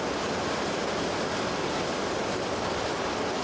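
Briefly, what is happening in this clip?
Steady, loud mechanical whir of a standing Hayabusa shinkansen train at the platform, its cooling and air-conditioning blowers running.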